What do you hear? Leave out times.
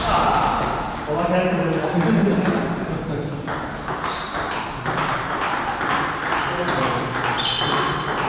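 Table tennis rallies: the plastic ball clicking off the paddles and bouncing on the table in quick back-and-forth exchanges.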